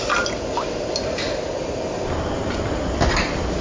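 Milk poured into a stainless steel saucepan, the stream thinning and ending in drips in the first moments, followed by a few light clinks and ticks from the pan.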